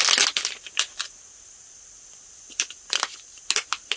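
Clear plastic packaging bag crinkling and rustling as it is handled and turned over, in short bursts: the loudest at the start, then scattered crackles and clicks near the end with a near-quiet stretch in between.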